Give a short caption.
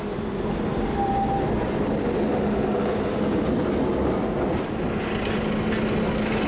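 A Gothenburg M29 tram passing on street rails: steel wheels rumbling.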